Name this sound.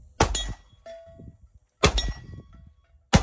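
pistol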